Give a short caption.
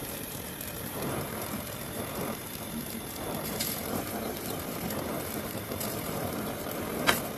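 Handheld gas torch flame hissing steadily as it heats a bent steel wire.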